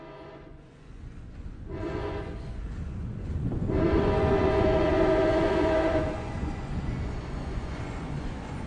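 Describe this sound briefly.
A train passing with its horn sounding several blasts.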